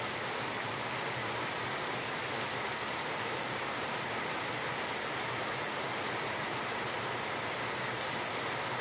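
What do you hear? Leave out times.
Heavy rain pouring steadily onto a concrete yard, a constant even hiss with no letup.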